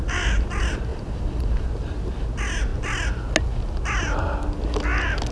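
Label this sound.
crow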